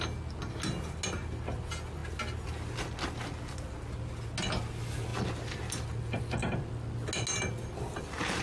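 Irregular metallic clinks and knocks as hand tools and front steering parts are handled, loudest about four and a half seconds in and again near the end, over a low steady hum.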